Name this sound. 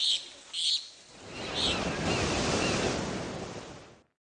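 ocean waves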